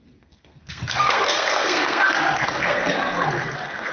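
Audience applauding and cheering, starting suddenly about a second in after a brief hush and easing off near the end.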